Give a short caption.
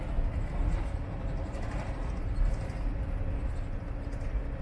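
Semi-truck cruising at highway speed, heard from inside the cab: a steady low engine drone and road rumble, with irregular small knocks and rattles.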